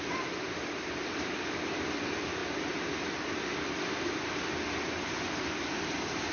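Heavy tropical rain pouring steadily, a dense, even hiss of downpour.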